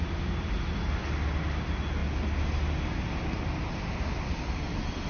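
Steady drone of a radio-controlled Cessna 182 model plane's motor flying low, mixed with low wind rumble on the microphone.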